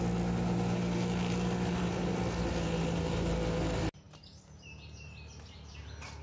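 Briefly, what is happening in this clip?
Auto-rickshaw (tuk-tuk) engine running steadily, heard from inside the open passenger cabin with road noise.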